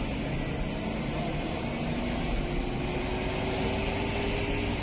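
Road and engine noise from inside a moving car: a steady rushing hum with a faint engine tone that rises slowly through the middle.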